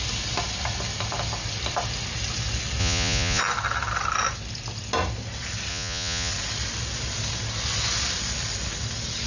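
Butter sizzling and frying in a hot nonstick frying pan as liquid is poured in and the pan is swirled, a steady hiss that grows a little brighter about halfway through. Two sharp knocks of pan or spatula come about three and a half and five seconds in.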